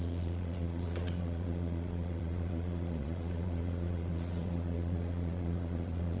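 A steady low hum of room background noise, with two faint, brief rustles about a second and a half and nearly four and a half seconds in.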